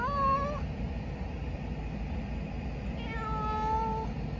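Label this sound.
cat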